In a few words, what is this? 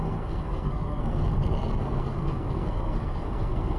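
car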